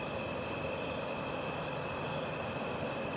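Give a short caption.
Crickets chirping faintly.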